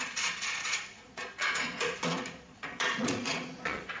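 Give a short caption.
Bolts and nuts being fitted by hand into the metal bracket of a satellite dish.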